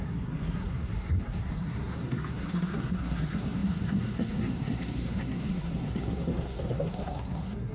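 Tap water pouring from a faucet into a water bottle through its narrow spout, the tone of the filling rising steadily from about two seconds in to about eight as the bottle fills. A single knock about a second in.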